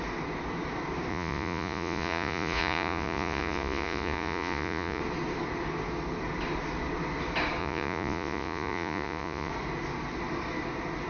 Cerro Sombrero, Región de Magallanes y de la Antártica Chilena, Chile - storm log - antenna II, fence
hilltop atenna II, contact mic on fence, wind force SW 31 km/h
Cerro Sombrero was founded in 1958 as a residential and services centre for the national Petroleum Company (ENAP) in Tierra del Fuego.